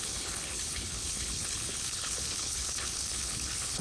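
Diced sweet potatoes sizzling in oil on a hot cast-iron flat-top griddle as they are tipped onto it, a steady hiss with scattered crackles and pops.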